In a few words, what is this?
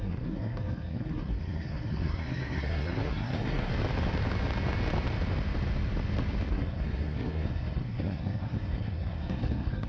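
motorcycle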